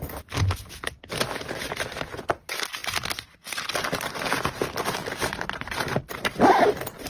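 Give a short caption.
Things being packed into a suitcase by hand: plastic-wrapped packets crinkling, pouches and fabric rustling, and soft knocks as items are set down.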